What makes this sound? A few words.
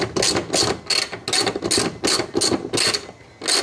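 ratchet wrench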